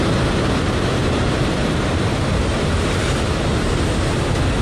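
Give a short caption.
Rough surf breaking and washing over a rocky shoreline.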